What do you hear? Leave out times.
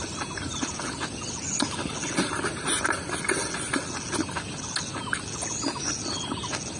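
Chewing and crunching of curried crab and rice eaten by hand, with scattered sharp clicks.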